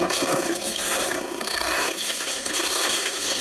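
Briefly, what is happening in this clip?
Wood lathe spinning a green oak handle blank while a hand-held turning tool cuts along it: a steady scraping hiss of shavings peeling off.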